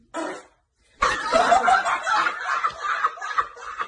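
A man laughing loudly and heartily, breaking out about a second in after a short vocal sound.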